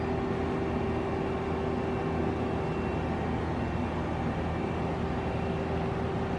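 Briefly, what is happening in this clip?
Steady hum of running machinery with a constant tone.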